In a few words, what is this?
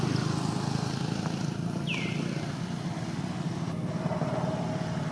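bird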